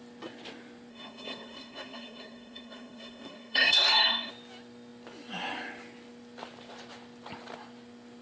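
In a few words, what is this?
casting flask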